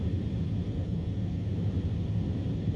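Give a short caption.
Cabin noise inside an Airbus A320-232 shortly after takeoff: the steady low drone of its IAE V2500 turbofan engines and the airflow, with a faint steady high whine over it.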